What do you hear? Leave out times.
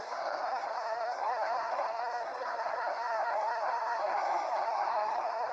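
A steady rushing noise that slowly swells and eases.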